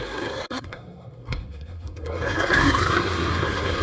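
Electric food processor running as cabbage is fed through its shredding disc: the motor cuts off suddenly under a second in and starts again about two seconds later, with a sharp click near the end.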